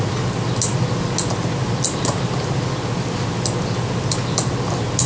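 Small, sharp metallic clicks, about seven scattered irregularly, as a steel tool and the levers of an opened Synchro-Compur leaf shutter from a Kodak Retina IIa are worked by hand, over a faint steady hum.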